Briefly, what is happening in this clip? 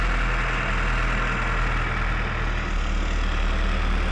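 A motor vehicle's engine idling steadily, a constant low drone with a haze of background noise over it.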